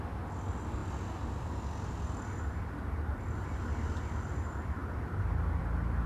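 Street ambience: a steady low rumble of road traffic and wind, which grows louder about four and a half seconds in as a vehicle comes close.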